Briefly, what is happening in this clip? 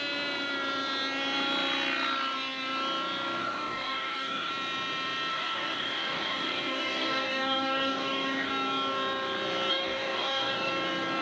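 Radio-controlled model helicopter's small engine running at high revs: a steady high-pitched whine with many even overtones, its pitch wavering slightly as the helicopter manoeuvres.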